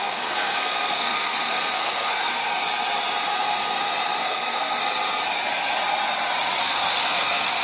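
Revlon handheld hair dryer running steadily on its low setting, a continuous rush of air with a faint steady whine in it.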